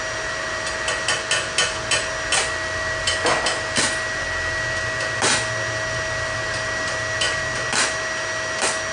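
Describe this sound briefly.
Stick welding with a Wintech WIN200 Mini Pro inverter welder and a 3.2 mm electrode on thick steel plate.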